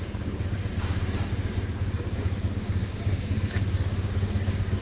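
A small engine running steadily with a low, even hum that grows slightly louder.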